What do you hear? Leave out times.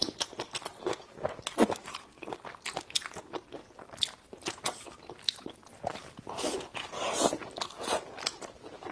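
Close-miked eating: wet, irregular chewing with lip smacks and sharp little mouth clicks as a person bites and chews soft, greasy braised pork and pig intestines.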